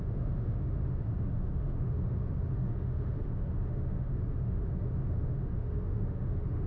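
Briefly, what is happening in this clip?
Car driving at a steady speed: a constant low rumble of tyres on the road and the engine, with a faint steady tone running through it.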